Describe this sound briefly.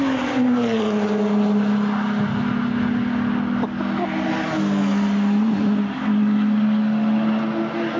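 Several cars passing one after another at speed, engines held at high revs.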